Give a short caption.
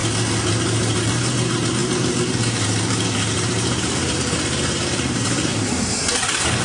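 Oldsmobile Rocket V8 on an engine stand running unmuffled.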